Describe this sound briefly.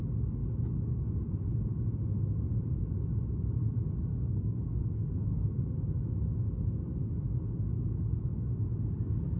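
Boeing 737 MAX 8 cabin noise heard from a window seat: the steady, deep rumble of the CFM LEAP-1B engines and airflow in flight.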